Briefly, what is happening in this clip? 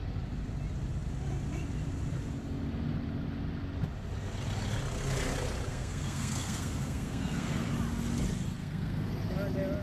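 A vehicle engine running steadily with road and wind noise, heard from inside an open-sided vehicle on the move.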